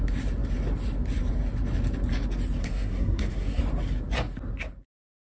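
Black Sakura Gelly Roll gel pen scratching over textured, paint-covered paper as flower outlines are drawn, with faint small scrapes and rubs from the hand. The sound cuts off suddenly near the end.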